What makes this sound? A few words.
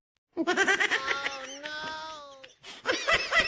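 laughter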